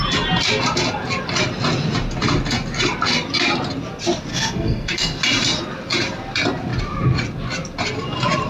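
Irregular small clicks and metallic taps, two or three a second, as the heater rod of an opened laminator is handled and fitted back into its mounts.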